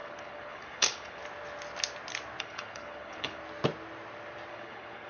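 A few sharp clicks and taps of plastic and metal being handled as the Nexus 7 tablet's battery is pried out and set down on the table, the loudest about a second in, over a faint steady hum.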